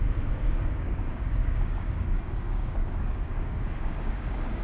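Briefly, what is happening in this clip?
Departing jet airliner's engine rumble fading steadily as the aircraft climbs away.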